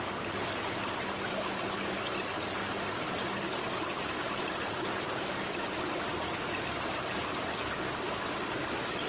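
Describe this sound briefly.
Steady rushing of running water, unchanging throughout, with a constant thin high-pitched tone held above it.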